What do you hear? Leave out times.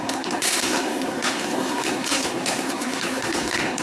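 Clear plastic protective film crinkling and crackling as it is handled and peeled off the back of an iPad 2.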